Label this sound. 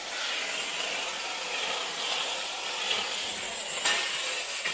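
steam cleaner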